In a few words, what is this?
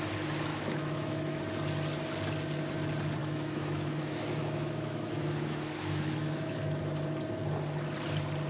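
boat engine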